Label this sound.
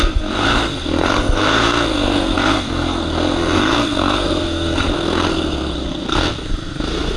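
dirt bike engine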